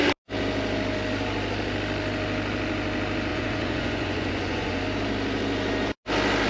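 Steady drone of yacht engine-room machinery running, a constant low hum with a noisy wash above it. It cuts out briefly twice, near the start and near the end.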